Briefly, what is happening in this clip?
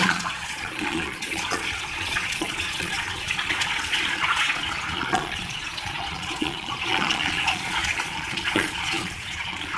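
Oil in a commercial deep fryer bubbling and crackling steadily around a whole Cornish game hen: a dense, even sizzle with many small pops. The hen is already cooked and is being fried only to brown and crisp the skin.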